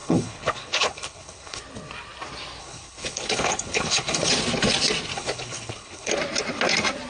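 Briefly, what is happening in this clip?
Metal wiper linkage parts clicking and knocking as the linkage arm is worked by hand onto a car's wiper motor crank: irregular small metallic clinks and taps.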